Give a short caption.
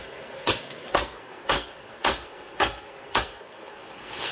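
Machete chopping into a fallen trunk: a few scattered blows.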